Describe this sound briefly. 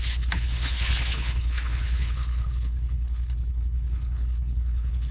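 A steady low rumble throughout.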